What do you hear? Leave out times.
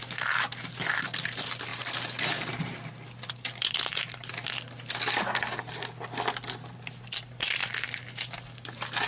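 Dry carved soap curls and shavings crunched and crackled between the fingers, in irregular squeezes with short pauses between them. A faint steady low hum runs underneath.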